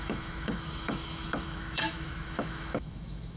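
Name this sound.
hammer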